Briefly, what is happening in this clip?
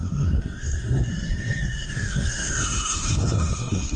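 Electric motors and propellers of a TwinRad FPV flying wing in flight.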